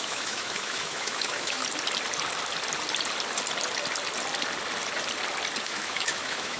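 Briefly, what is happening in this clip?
Deep-fryer oil sizzling and bubbling steadily around breaded croquette toast. A few sharp metal clinks from tongs and a wire strainer come late on.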